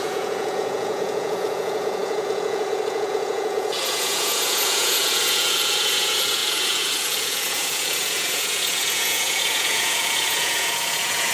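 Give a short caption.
Radio-controlled Tiger tank model: a steady hum while it stands.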